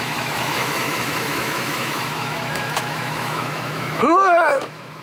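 Ford F-250's 6.7 L Power Stroke V8 turbodiesel idling steadily through a 5-inch straight-pipe exhaust. About four seconds in, a man groans twice with effort as he climbs up into the tall cab; these groans are the loudest sounds.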